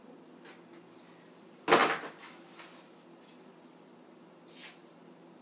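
Cutting tools and fabric handled on a wooden work table: a sharp knock about one and a half seconds in as the cutting tool is set down, a small click a second later, and a short rustle about four and a half seconds in.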